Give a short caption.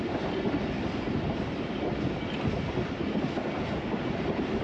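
Passenger train running at speed, heard from on board: a steady rush of wheels on the rails with clickety-clack.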